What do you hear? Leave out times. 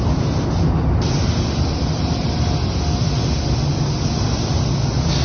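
Paint spray gun hissing steadily as paint is sprayed onto a steel beam.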